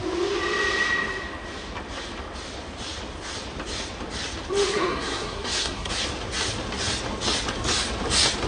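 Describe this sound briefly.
LMS Stanier 8F 2-8-0 steam locomotive hauling a goods train.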